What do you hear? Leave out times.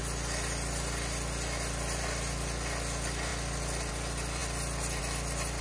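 Electra AAA airless arc gouging rod burning on DCEN against a steel excavator bucket's cutting edge.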